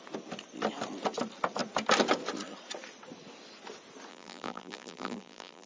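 Volkswagen Polo plastic tail-light housing being worked free of its retaining clips by hand: a quick run of plastic clicks and rattles, loudest about one and a half seconds in, then a few scattered clicks.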